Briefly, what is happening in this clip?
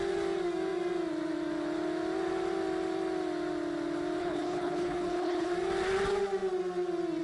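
Four RCX 1804 2400KV brushless motors spinning 5x4 propellers on a 260-size FPV quadcopter, heard through its onboard camera: a loud, steady propeller whine whose pitch keeps wavering up and down with throttle changes.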